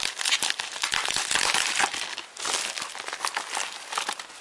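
Wrapping on a parcel item being handled and unwrapped, crinkling: dense, sharp crackles for about the first two seconds, then softer rustling.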